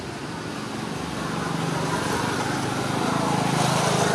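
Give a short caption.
Distant motor vehicle passing.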